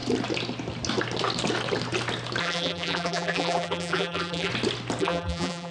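Liquid developer squirted from a plastic squeeze bottle onto paper prints in a plastic developing tray, splashing and trickling in short, irregular spurts.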